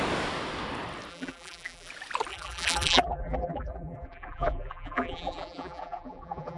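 Water sloshing and splashing around a swimmer at the surface, turning dull and muffled underwater about two and a half seconds in, with scattered knocks. Near the end an outboard motor's steady low hum comes in.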